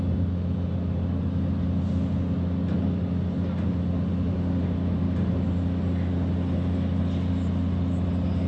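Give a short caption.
Heavy diesel engine running at a steady speed, a deep even drone that does not change.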